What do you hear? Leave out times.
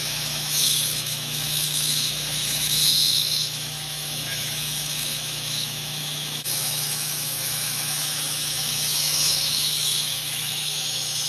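Belt grinder running steadily with a constant motor hum, its abrasive belt sanding a wooden knife handle and grinding the steel of a machete blade.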